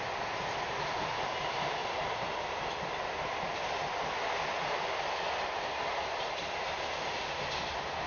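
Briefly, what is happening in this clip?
Freight train passing through a station.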